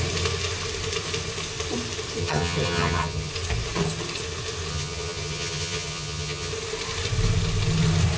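Oiled khoya-stuffed roti sizzling on a hot tawa as a steel spoon presses and turns it, with one light tap of the spoon about two seconds in.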